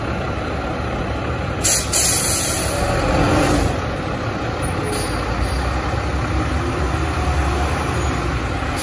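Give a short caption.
Garbage truck diesel engines running as the trucks move along the street.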